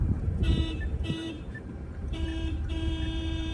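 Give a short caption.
Truck horn sounded in short toots.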